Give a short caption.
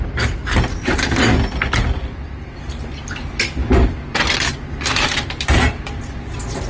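Kitchen work: scattered knocks and clicks.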